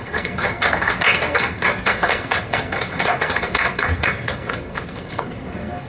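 Light applause from a small audience: scattered separate hand claps at the end of a tune, thinning out near the end.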